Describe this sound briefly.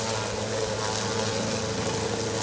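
EGO self-propelled battery-powered lawn mowers running at a steady hum, their blades cutting through tall grass.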